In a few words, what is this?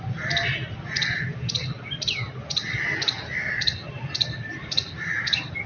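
bird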